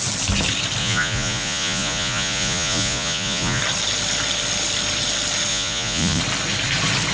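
Water from a hand shower running steadily through a refrigerator's rubber condensate drain hose held against the shower head, flushing the hose out into a bathtub.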